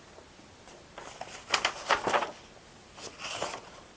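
Paper pages rustling as a bound printout is leafed through, twice: about two seconds in and again about a second later.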